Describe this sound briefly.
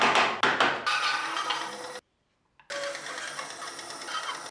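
Woodworking power tools cutting small wooden parts in short clips. A machine whine that slides in pitch.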